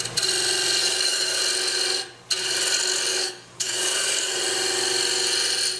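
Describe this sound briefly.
Wood lathe running.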